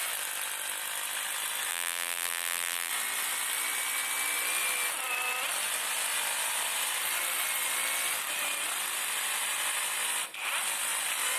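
OSUKA OSRH-26 cordless brushless SDS rotary hammer in hammer-drill mode, boring a 6 mm masonry bit into a hard old concrete floor: a steady, loud hammering rattle with a motor whine. It eases off briefly twice near the end.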